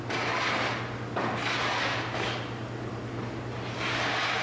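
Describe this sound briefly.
Bosch electric reciprocating saw cutting into pallet wood.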